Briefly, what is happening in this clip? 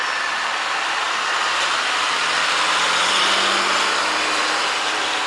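Road traffic noise.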